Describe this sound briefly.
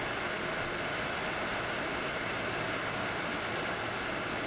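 Steady noise of a Hanshin 5500 series electric train, heard from its front end, with faint steady tones and a low hum and no sharp clicks.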